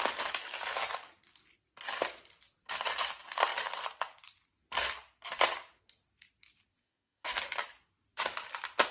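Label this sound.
screws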